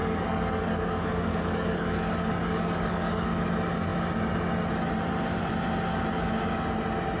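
A cable ferry's engine running with a steady hum as the ferry hauls itself away from the bank along its cables.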